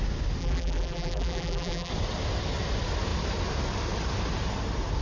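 Road and wind noise of a moving car heard from inside it: a steady rushing hiss over a fluttering low rumble.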